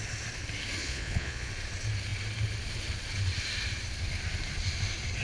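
Snowboard sliding over packed snow, making a steady scraping hiss, with wind rumbling on the microphone.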